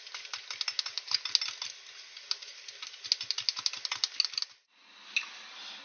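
A hand mixer's wire whisk beating dry crushed Oreo crumbs in a glass bowl: rapid, irregular clicking and ticking as the wires strike the glass and the crumbs. It stops abruptly a little under five seconds in, leaving faint room tone and a single click.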